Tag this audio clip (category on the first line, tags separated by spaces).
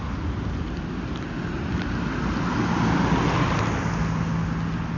Sound effects > Vehicles
field-recording tampere